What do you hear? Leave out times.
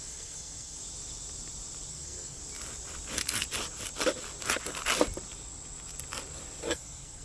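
Light knife-and-cutting-board knocks and scrapes as a crusty ciabatta sandwich is cut and handled, coming in scattered clusters. Behind them is a steady high chirr of insects.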